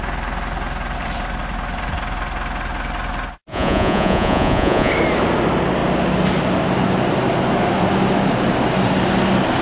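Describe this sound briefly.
Steady mechanical running noise, like farm machinery or an engine.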